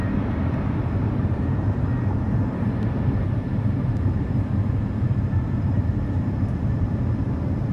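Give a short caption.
Steady cabin noise inside an Airbus A350-900 on approach, heard from a window seat beside the wing and its Rolls-Royce Trent XWB engine: an even, low rumble of airflow and engine running.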